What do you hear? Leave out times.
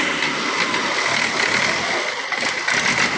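New Holland Al-Ghazi tractor's diesel engine running as the tractor is driven slowly, with a steady high whine above the engine note.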